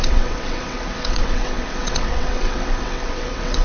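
Computer mouse clicking faintly: three quick pairs of clicks about a second apart, then a single click near the end.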